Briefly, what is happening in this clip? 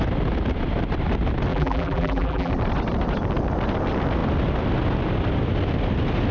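Wind rushing over the microphone while riding a Royal Enfield Himalayan, its single-cylinder engine running underneath.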